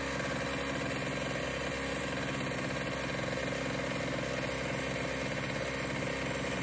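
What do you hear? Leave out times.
Engine on a small fishing boat running steadily, a constant drone with a hum.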